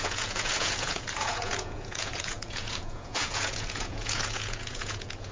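Crinkling and rustling of packaging as socks are handled and shown, with irregular crackles and one sharp click about three seconds in, over a steady low hum.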